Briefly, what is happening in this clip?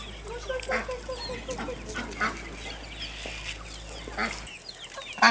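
Farmyard poultry calling: ducks quacking and chickens clucking.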